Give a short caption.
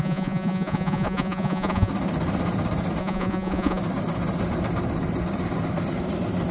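Small engine of a railcart running steadily at speed, with its steel wheels rumbling and clattering along the rails. The sound holds level the whole time, with no change in speed.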